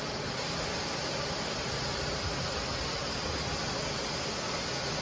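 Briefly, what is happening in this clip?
Steady running noise of a spiral corrugated EVA hose extrusion line, an even mechanical hum and hiss.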